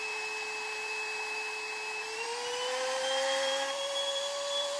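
Trim router's universal motor running as a CNC spindle under a zero-cross AC speed controller, with a steady whine. A little over two seconds in, the whine rises smoothly over about two seconds and then holds higher as the router speeds up from about 26,000 RPM to its maximum of about 34,000 RPM.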